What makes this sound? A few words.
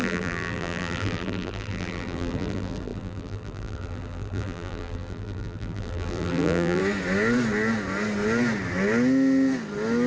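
snowmobile engine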